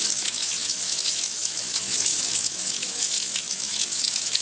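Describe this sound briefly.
Heavy thunderstorm rain pouring steadily.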